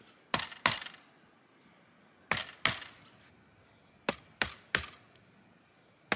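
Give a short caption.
Copper axe head chopping into the base of a young aspen trunk: sharp chopping strikes in bursts of several quick blows, with short pauses between the bursts.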